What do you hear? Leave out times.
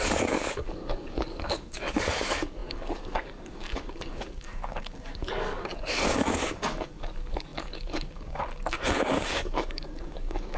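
Close-miked eating of saucy noodles.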